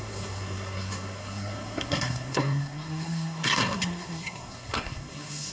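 A car door being handled and opened: a few clicks and knocks, the sharpest about five seconds in, over a steady low hum.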